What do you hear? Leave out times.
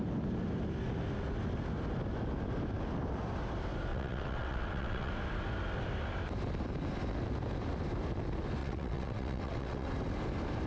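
Wind rushing over the microphone and road noise of a Honda ADV 160 scooter ridden at highway speed, its engine running underneath, loud and steady.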